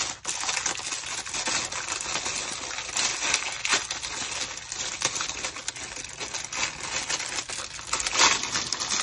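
Clear plastic packaging crinkling and rustling as an accessory packet is opened and the bagged items inside are handled, with many small crackles.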